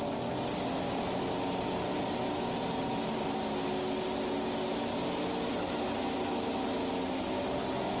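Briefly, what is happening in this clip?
Dual-sport motorcycle engine running steadily at low revs inside a corrugated steel culvert pipe.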